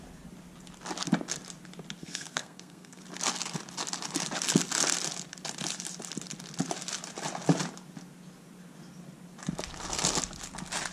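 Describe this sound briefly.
Clear plastic shrink-wrap crinkling and tearing as it is slit with a knife and peeled off a cardboard box, in irregular rustling bursts.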